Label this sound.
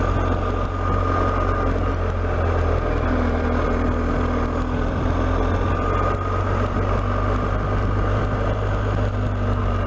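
motorcycle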